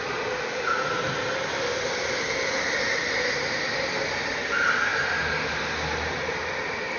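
Electric racing go-karts running on an indoor track: a steady whine of motors and tyres, with short higher-pitched squeals about half a second in and again about four and a half seconds in.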